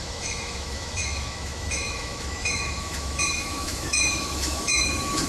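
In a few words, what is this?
crossing bell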